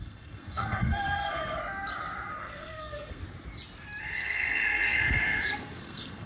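Rooster crowing twice: a long crow about half a second in, then a louder, higher crow near the middle.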